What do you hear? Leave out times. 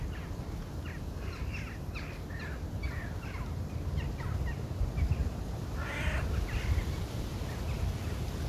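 A flock of crows calling.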